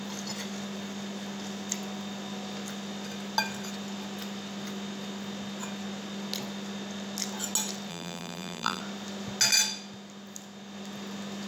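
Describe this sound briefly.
Close-up eating sounds as sticky chicken wings are eaten by hand: chewing and finger-licking, with scattered small clicks of food and fingers against a ceramic plate.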